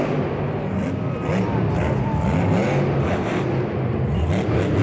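Grave Digger monster truck's supercharged V8 engine revving hard, its pitch rising and falling with the throttle as the truck wheelies and drives on.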